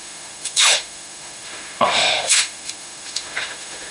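Adhesive tape being picked at and peeled off its roll, with the end refusing to come free cleanly. A short rasp about a second in falls in pitch, a brief sharp rip comes halfway through, and faint ticks follow near the end.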